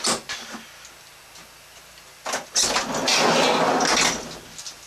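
A minivan's sliding side door: a sharp click of the latch, then about two seconds later the door rolling along its track.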